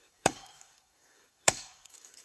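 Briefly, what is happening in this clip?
Axe chopping into the trunk of a standing pine, cutting the felling notch.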